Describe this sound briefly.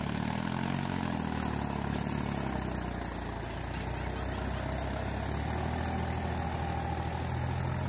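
Sonalika DI 750 tractor's diesel engine running under load as it hauls a trolley heaped with soil through rough, muddy ground.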